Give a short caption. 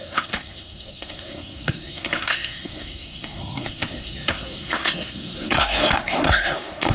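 Pistol-caliber carbine firing in a USPSA stage.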